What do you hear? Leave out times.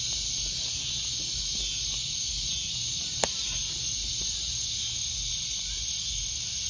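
Steady high-pitched chorus of insects, unbroken throughout, over a low rumble.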